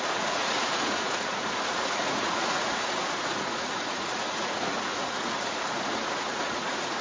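Steady rain falling on a car's roof and windshield, heard from inside the car.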